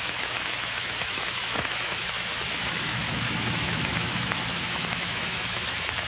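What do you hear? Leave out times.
Steady hiss and crackle with occasional clicks, the surface noise of an old optical film soundtrack, over a low hum.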